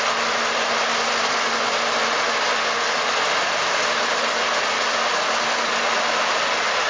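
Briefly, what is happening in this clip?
Tractor engine and a tractor-mounted Mantovani corn ear harvester running steadily in the field, a continuous mechanical drone with a constant low hum.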